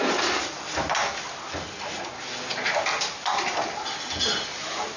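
Screwdriver tightening the stainless band clamp of a rubber flexible coupling on PVC pipe: a few sharp metallic clicks and knocks with scraping in between.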